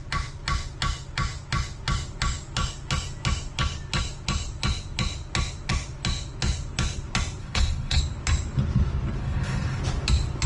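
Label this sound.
hammer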